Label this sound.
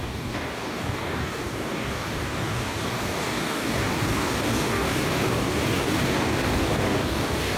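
ocean surf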